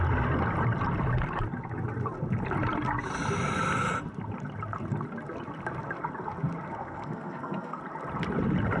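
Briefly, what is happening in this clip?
Scuba diver breathing through a regulator underwater.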